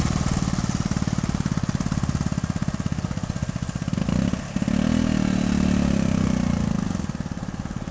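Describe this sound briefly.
Motorcycles and other road vehicles passing on a dirt road, their engines running and swelling in and out; the loudest pass-by.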